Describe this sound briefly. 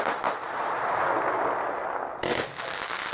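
Weco 'Thousand Islands' fan cake (Fächerbatterie) firing.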